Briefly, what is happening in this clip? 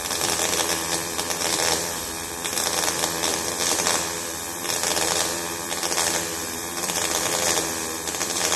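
MAG welding arc laying a vertical-up weld.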